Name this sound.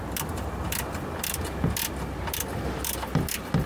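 ratchet wrench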